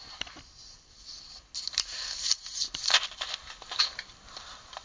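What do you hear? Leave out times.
Scattered light clicks and short rustling scrapes.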